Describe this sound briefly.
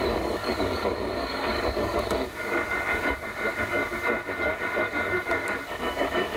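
Medium-wave AM radio static from an Audi MMI Basic car radio tuned between stations: a dense hiss and crackle with thin, steady interference whistles.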